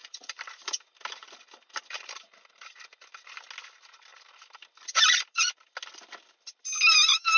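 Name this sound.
tape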